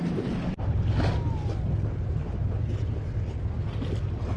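Steady wind rumble buffeting the camera microphone, with a faint wash of water behind it; the sound drops out for an instant under a second in.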